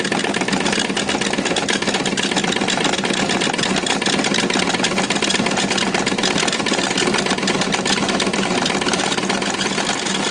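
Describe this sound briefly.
Wilesco D-20 miniature steam engine and its belt-driven toy shop machines running steadily: a fast, even mechanical clatter with a steady hum underneath.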